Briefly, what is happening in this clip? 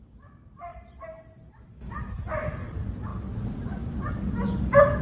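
Husky barking and yipping in short pitched calls.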